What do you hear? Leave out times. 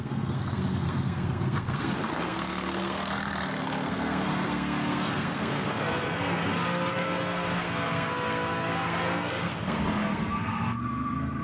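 Drag-racing car engines running hard, the pitch climbing and falling as they rev.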